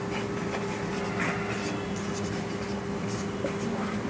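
Felt-tip marker scratching on a whiteboard in short, faint strokes as a word is written.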